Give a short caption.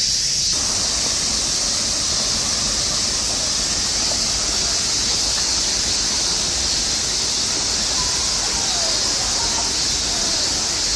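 Summer cicadas in a steady, high-pitched chorus that drones without a break.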